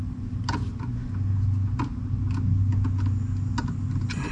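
Scattered small clicks and taps of an Allen wrench and flat screwdriver turning a screw into a barrel fastener, over a low steady hum, with a short scrape near the end.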